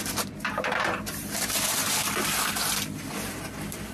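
Plastic bag crinkling and rustling as small plastic toy figures are pulled out of it, with a few light clicks of plastic. The crinkling comes in irregular spurts, loudest about a second in and again near the middle.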